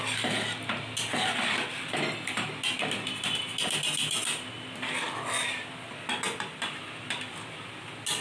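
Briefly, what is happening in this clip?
A flat metal spatula scraping and knocking against a metal kadai as it stirs mustard-chili paste and turmeric in oil. The strokes are irregular.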